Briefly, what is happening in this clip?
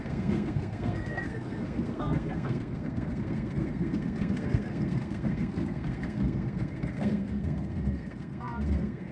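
Wooden roller coaster train running along its track, heard from on board as a loud, continuous rumble of wheels on rail.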